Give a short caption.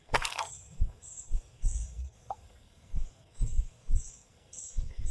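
Small water splashes and low thumps around a small fishing boat.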